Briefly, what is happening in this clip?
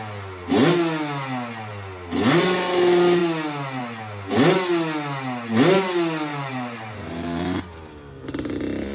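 Restored 1982 Suzuki RM125's single-cylinder two-stroke engine being blipped.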